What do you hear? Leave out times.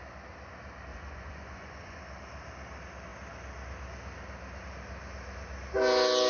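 Two Union Pacific diesel freight locomotives approaching, their engine rumble growing steadily louder.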